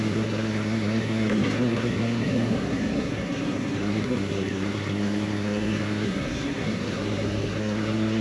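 BMW R 1200 GS boxer-twin engine running at a steady, unchanging pitch while in limp mode, which holds it to low power with no throttle response.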